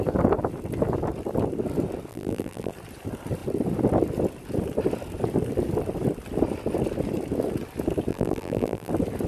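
Wind buffeting the microphone of a camera riding on a recumbent cycle in motion, a rough, uneven rumble that comes and goes in gusts.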